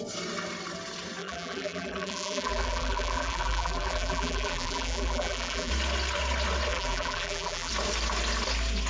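Raw chicken drumsticks sizzling in hot oil in a nonstick wok as they are laid in one after another. The sizzle gets louder about two and a half seconds in.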